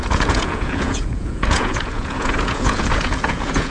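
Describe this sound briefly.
Santa Cruz Megatower full-suspension mountain bike ridden down a rough trail: steady tyre noise over dirt and rocks, with many knocks and rattles from the bike over the bumps.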